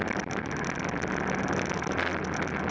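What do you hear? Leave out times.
Onboard sound of a small racing car at speed on a circuit: its engine running under load with steady wind and road noise on the camera's microphone.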